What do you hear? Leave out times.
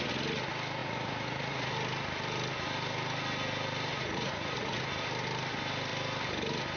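An old 5,000-watt portable petrol generator's engine running just after starting on choke, its carburetor freshly cleaned after seven or eight years of sitting unused. It runs a little unevenly, not yet fine-tuned.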